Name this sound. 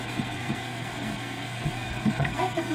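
handling noise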